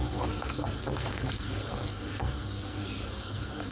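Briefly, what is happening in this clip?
Pot of beef pochero simmering: the tomato broth bubbles steadily. A plastic ladle stirs through it.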